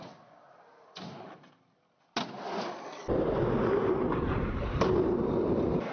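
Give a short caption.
Skateboard wheels rolling on skatepark ramps, with sharp clacks of board pops and landings scattered through, and wind rumbling on the microphone in places. The sound changes abruptly several times.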